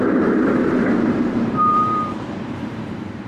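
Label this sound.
car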